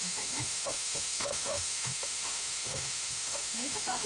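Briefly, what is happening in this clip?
Sliced pork sizzling in hot oil in a nonstick wok, with a steady hiss, while a spatula stirs it, scraping and tapping against the pan; a few sharper taps stand out.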